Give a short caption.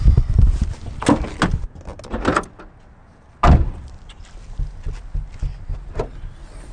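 Loud handling knocks and rumbling.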